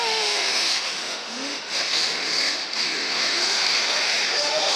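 Modified mud-racing pickup truck engine revving hard. Its pitch falls away and climbs sharply twice, about one and a half and three seconds in, then holds high.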